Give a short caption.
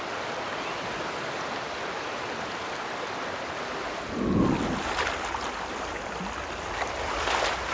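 Steady rush of a fast-flowing river running high.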